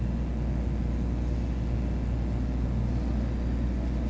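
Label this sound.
electrical hum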